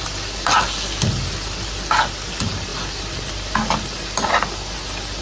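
Chicken kababs cooking in fresh cream in a pan on a low flame with a soft, steady sizzle, while a spoon or spatula knocks lightly against the pan about six times as they are stirred and turned.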